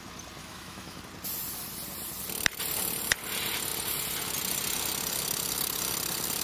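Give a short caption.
DeWalt rotary hammer drill running steadily, boring an anchor hole into concrete.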